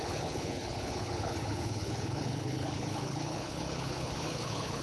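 Electric countertop blender motor running steadily, grinding tomatoes into chutney.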